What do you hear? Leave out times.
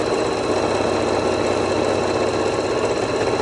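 Singer electric sewing machine running continuously as it stitches through cotton fabric.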